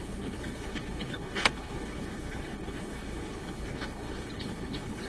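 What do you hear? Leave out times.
A person chewing a mouthful of fried chicken sandwich.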